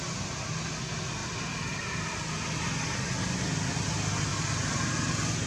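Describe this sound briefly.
Road traffic.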